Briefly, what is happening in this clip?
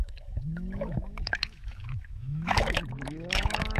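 Muffled underwater gurgling and bubbling as a camera moves through the water.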